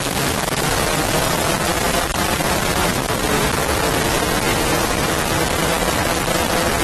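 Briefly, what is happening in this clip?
Onboard sound of a Lambretta race scooter's two-stroke engine at racing revs, its pitch rising and falling repeatedly as it accelerates and backs off through the corners, under heavy wind rush on the microphone.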